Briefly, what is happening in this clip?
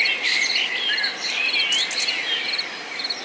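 Small birds chirping over a steady insect trill like crickets.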